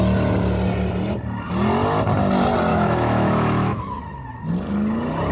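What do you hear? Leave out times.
Lincoln V8 revved hard through a long burnout, the rear tires spinning and screeching against the pavement.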